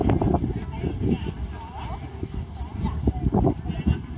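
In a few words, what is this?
voices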